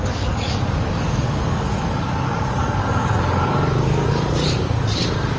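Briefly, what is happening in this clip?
Birds chirping now and then and insects trilling in a high pulsing buzz, over a steady low rumble.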